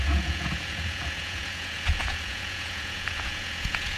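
Ford 7000 tractor's four-cylinder diesel engine idling steadily, freshly started from cold after standing all winter, with a few sharp clicks about two seconds in and again near the end.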